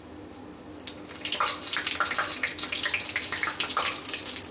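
Hot oil sizzling and crackling in a shallow frying pan around a breadcrumb-coated potato cheese finger as it is turned over with tongs, the uncooked side going down into the oil. The sizzle swells about a second in into a dense run of crackles.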